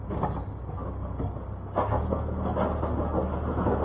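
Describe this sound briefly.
Backhoe loader's diesel engine running under load, its engine speed rising and falling several times as it works.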